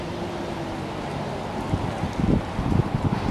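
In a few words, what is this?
wind noise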